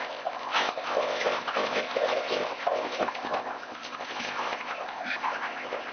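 Shallow stream water splashing and sloshing as a man wades through it, hauling in a cast net, in irregular splashes that are busiest about one to three seconds in.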